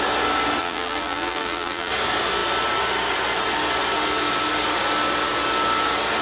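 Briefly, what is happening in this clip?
iRobot Roomba robot vacuum running its spot-cleaning cycle: a steady whir of its vacuum motor and brushes with a thin, steady high whine, unchanging in loudness.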